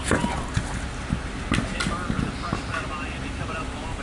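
A sharp thump about a third of a second in, then several lighter, irregular knocks and taps.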